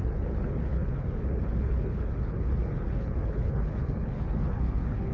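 Steady road and engine noise inside the cabin of a moving car, heaviest in the low end.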